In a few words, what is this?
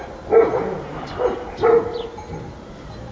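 dog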